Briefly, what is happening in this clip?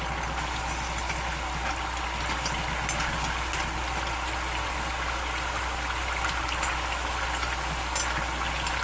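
Murukku deep-frying in hot oil: a faint, steady sizzle with scattered sharp clicks. The oil is still bubbling around the murukku, the sign that they are not yet done frying.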